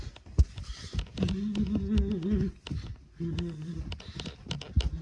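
Footsteps and knocks of a handheld phone being carried through a house. The loudest is a thump about half a second in. A low wordless voice holds a wavering note for about a second in the middle, then sounds twice more, briefly.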